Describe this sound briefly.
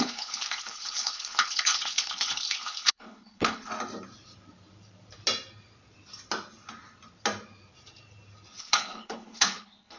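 Peeled boiled eggs dropped into hot oil in a kadai: a loud sizzle and spatter that eases off as they fry.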